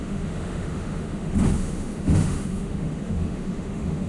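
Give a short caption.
71-623-02 (KTM-23) tram running with a steady low rumble and hum.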